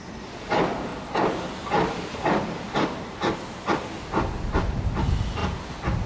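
Steam locomotive exhaust chuffing: a run of sharp beats starting about half a second in, gradually quickening as the engine works, with a low rumble of the train joining in the second half.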